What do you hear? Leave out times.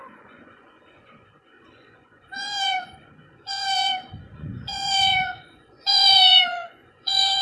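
Cat meowing over and over: two drawn-out, falling meows.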